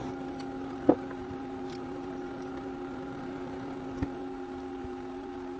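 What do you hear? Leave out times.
Steady electrical hum of a vertical machining center standing idle between jobs, with scattered metallic clicks and clanks from the fixture and rotary-axis hardware being handled.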